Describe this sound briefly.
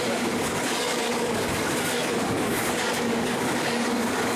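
Double-stack container freight train passing close by: a steady, loud roar of wheels on rail, with repeated clicks as the wheels cross rail joints and a steady low tone underneath.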